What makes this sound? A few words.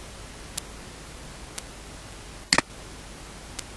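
computer mouse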